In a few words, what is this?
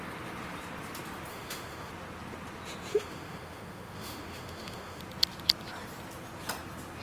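background noise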